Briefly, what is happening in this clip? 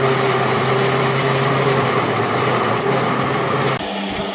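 Electric blender running, blending frozen mango chunks with yogurt and milk into a smoothie.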